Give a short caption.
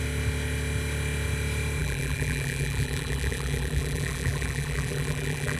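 VW T6 van's air suspension letting the van down from full height.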